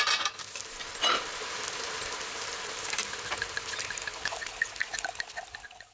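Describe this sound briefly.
A knife slicing through roasted rolled lamb on a wooden cutting board, with metal tongs steadying the meat.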